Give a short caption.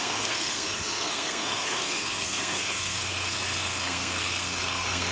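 Corded circular saw cutting a long straight line through a sheet of plywood.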